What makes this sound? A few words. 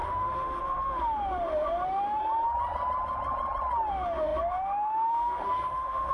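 siren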